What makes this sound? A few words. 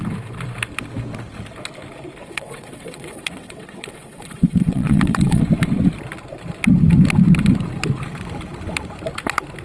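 scuba bubbles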